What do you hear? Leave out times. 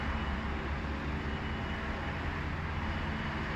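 City street ambience.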